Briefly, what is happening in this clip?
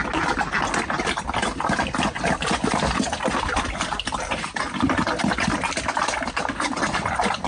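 Pigs eating wet feed from a trough: continuous slurping and chomping, with feed tipped in from a bucket.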